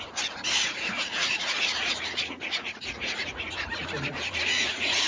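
A flock of small gulls calling, many overlapping cries at once, as they crowd in to be fed. The calling starts abruptly and keeps up without a break.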